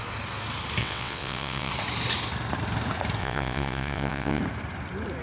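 De Havilland Tiger Moth biplane's four-cylinder inverted inline engine running with a steady low drone as the aircraft rolls across the grass after landing. Spectators' voices are faintly mixed in near the end.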